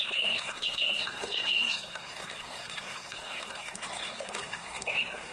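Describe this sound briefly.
Small songbirds calling in quick series of short, sharp chirps, with scattered higher single notes.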